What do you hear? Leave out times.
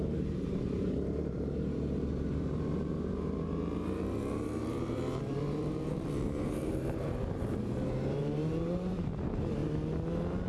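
The inline-four engine of a Kawasaki ZX6R-636 running at low revs while rolling along.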